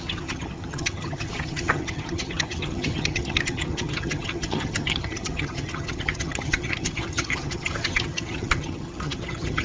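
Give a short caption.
French bulldog puppy eating soft food from a plastic bowl: a steady stream of small wet chewing and smacking clicks.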